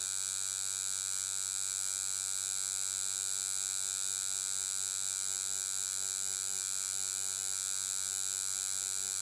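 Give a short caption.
Deki Irons Sensei rotary tattoo machine running steadily at about 6 volts, a constant electric buzz, while its 9-round magnum packs black ink into practice skin.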